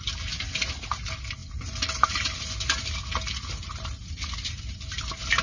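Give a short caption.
A hand stirring and splashing in water inside a pot, with many small sloshes and drips, as it gropes for shrimp caught in a bamboo trap.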